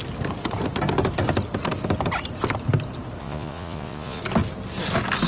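Irregular knocks, clunks and rustling of someone shifting about on a plastic pedal kayak (a Hobie Outback) and rummaging in its storage, with a denser patch of rustling about four and a half seconds in.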